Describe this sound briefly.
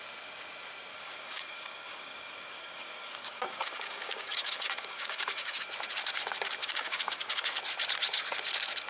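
A glue brush scrubbing wood glue across a plywood board: a scratchy rubbing in two long spells with a quieter pause between.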